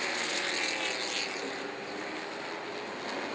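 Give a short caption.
Race truck engines running at speed around an oval track, their pitch rising and falling as the trucks pass.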